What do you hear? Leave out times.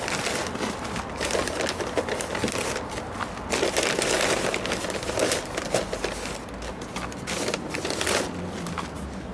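Plastic compost bags crinkling and rustling as a gloved hand digs and scoops potting compost out of them, with irregular sharp crackles and handfuls of compost dropping into a terracotta pot.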